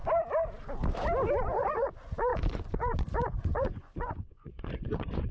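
West Siberian laikas barking up close at a bear, short arched barks overlapping about one and a half seconds in, then single barks about two a second. Near the end, a rustling clatter of dry leaves as the dog runs.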